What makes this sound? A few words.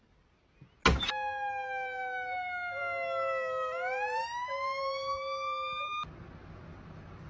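dog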